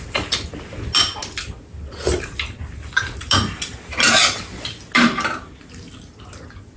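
Metal spoons and chopsticks clinking against bowls as two people eat, in scattered sharp clicks, the loudest about five seconds in. The clinking dies down for the last couple of seconds.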